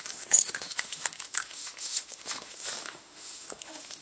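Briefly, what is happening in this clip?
A pug making short dog sounds close up, mixed with repeated light clinks that fit its metal collar tags jingling as it jumps about.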